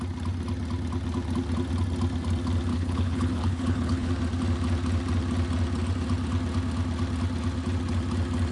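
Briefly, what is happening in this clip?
1939 Triumph T100 (Tiger 100) 500cc parallel-twin engine running at a steady idle, with a fast, even exhaust beat.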